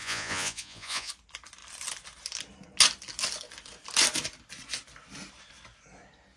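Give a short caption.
Foil wrapper of a Match Attax trading-card packet being crinkled and torn open.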